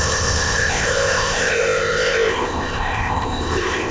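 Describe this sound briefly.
Power drill motor whining as a small twist bit drills out the rivet head on the metal base of a diecast toy car.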